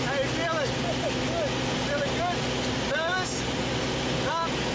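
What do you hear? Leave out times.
Light aircraft's engine and propeller droning steadily, heard from inside the small cabin, with short voices calling out over the noise now and then.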